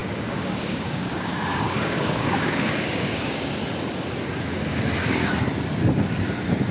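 Fast, swollen floodwater rushing below a canal barrage after heavy rain, mixed with wind buffeting the microphone. A motorcycle passes on the wet road near the end.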